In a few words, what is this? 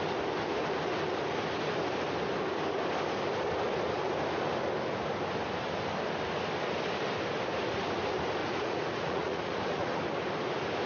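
waves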